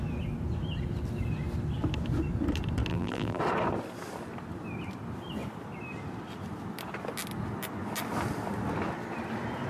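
Nylon zip tie being fed through and pulled tight around a truck's rear leaf spring: a few sharp clicks, a short rasp about three and a half seconds in, then more clicks as the tie and caliper are handled.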